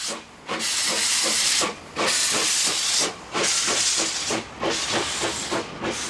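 Adler replica steam locomotive pulling away, steam hissing loudly in long surges that break off about every second and a half, with quick, even beats underneath.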